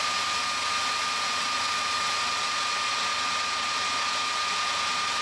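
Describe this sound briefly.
Metal lathe running steadily at speed, its drive giving a constant high whine, while the spinning aluminium knob is finished by hand.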